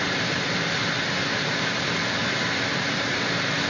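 Water booster pump on a variable-frequency drive and the drive cabinet's cooling fan running steadily: an even mechanical drone with a constant hum.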